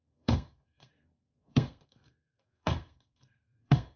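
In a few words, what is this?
punch on drywall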